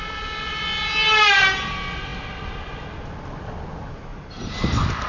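Train horn sounding one held note, which swells and slides down in pitch about one and a half seconds in, then fades. From about four and a half seconds, the rumble of a passing train builds.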